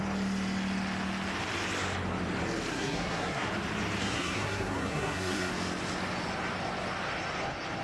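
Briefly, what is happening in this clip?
Airbus A330-300 airliner's Rolls-Royce Trent 700 jet engines running as it comes in to land.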